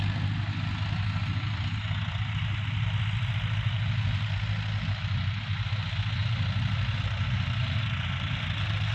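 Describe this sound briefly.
Farmtrac 45 tractor's diesel engine running steadily as it pulls a rear levelling blade through sand.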